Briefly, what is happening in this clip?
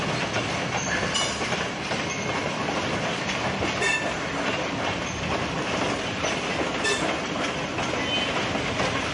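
Netherlands Railways ICM 'Koploper' electric multiple unit rolling past: a steady rumble of wheels on rail, with occasional sharp clicks as the wheels cross rail joints and points.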